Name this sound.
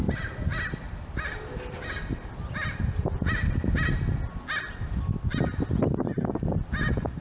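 crow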